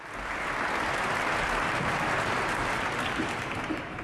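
Audience applauding, easing off toward the end.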